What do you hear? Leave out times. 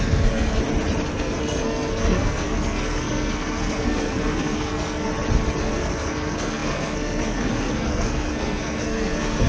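Horizontal cardboard baler and its feed conveyor running: a steady mechanical hum carrying a few steady tones.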